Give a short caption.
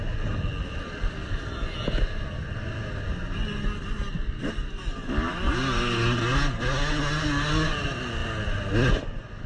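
Yamaha dirt bike engine revving up and dropping back over and over as the rider accelerates and backs off around a motocross track.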